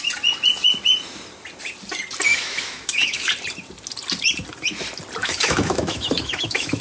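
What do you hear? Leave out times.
Domestic ducklings peeping in quick runs of short, high chirps, with water splashing and dripping as they paddle in and clamber out of a sink.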